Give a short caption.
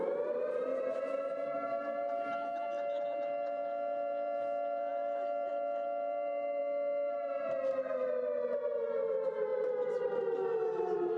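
Air-raid siren wailing in long cycles.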